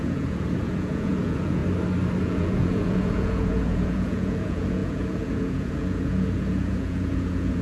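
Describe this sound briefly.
Wax crayon scratching on paper in short colouring strokes, over a steady low hum.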